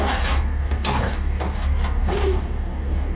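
A long stick scraping and knocking against a wooden cobra nest box, several short scrapes and rustles, over a steady low hum.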